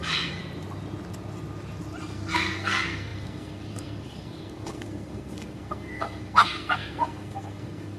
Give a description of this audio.
behind the Villa Wahnfried, the tomb of richard and cosima wagner